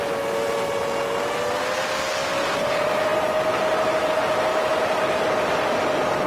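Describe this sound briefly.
The brushless motors and propellers of a 7-inch FPV quadcopter whine steadily, heard from a camera mounted on the drone, over a hiss of rushing air.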